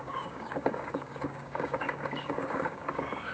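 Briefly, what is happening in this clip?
Young game chickens clucking and squawking as one is caught by hand from a wire cage, with knocks and rattles from the cage throughout.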